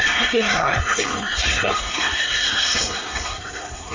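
A woman laughing in several high, warbling bursts during the first two seconds, fading after that.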